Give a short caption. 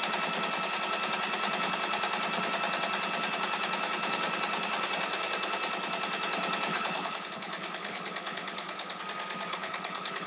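Domestic sewing machine running steadily for free-motion stitching, the needle going up and down in a fast, even rhythm through layers of organza and fabric, with a steady motor whine.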